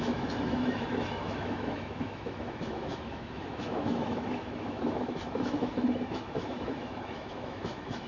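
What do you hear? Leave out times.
Diesel-hauled express train passing close.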